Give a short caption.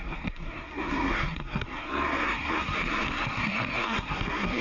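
Dirt bike engine ridden hard, its revs rising and falling over and over as the throttle is opened and closed, with short drops in loudness where the rider eases off.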